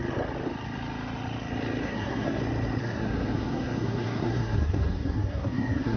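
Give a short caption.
ATV engine running steadily while it rides over snow-covered lake ice, the engine note shifting up and down a few times with the throttle.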